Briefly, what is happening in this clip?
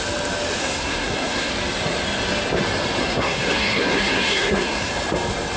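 Passenger carriages of an arriving express train, hauled by an EP1M electric locomotive, rolling past as the train slows: wheels clicking over rail joints and a high squeal from the wheels and brakes.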